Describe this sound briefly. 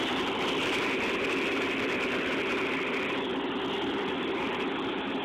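A loud, steady engine drone with a low hum, unchanging throughout.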